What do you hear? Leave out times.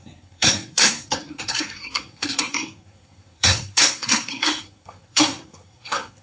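Hammer striking a long steel drift held in the bore of a steering rack housing clamped in a bench vise: sharp metallic clanks in quick bursts of several blows, with a ringing note after some of them.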